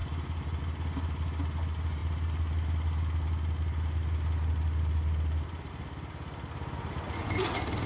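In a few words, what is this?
sawmill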